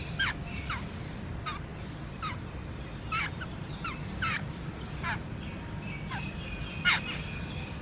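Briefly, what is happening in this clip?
Birds chirping and calling: many short sharp chirps throughout.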